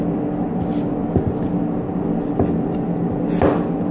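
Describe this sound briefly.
Kitchen knife cutting through apple and knocking on a cutting board: a handful of sharp, widely spaced knocks.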